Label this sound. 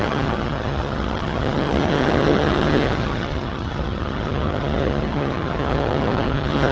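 sea waves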